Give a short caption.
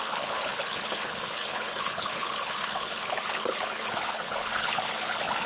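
Water splashing and rushing past the boat's hull and the trolling motor mount as the boat runs under power. A few sharp knocks come through at scattered moments.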